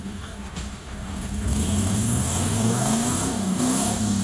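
A 4x4's engine revving up and down under uneven throttle, its pitch rising and falling several times. It gets louder about one and a half seconds in.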